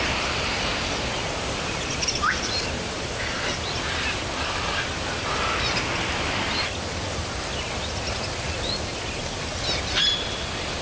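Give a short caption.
Steady rushing of a waterfall.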